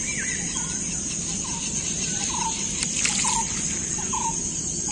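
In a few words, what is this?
animal call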